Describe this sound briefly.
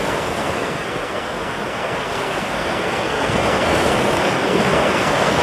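Ocean surf breaking on a beach.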